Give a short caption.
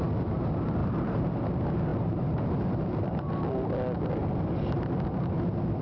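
Loud, steady noise of an airliner's engines and rushing air heard from inside the cabin during the landing roll, with the wing spoilers deployed.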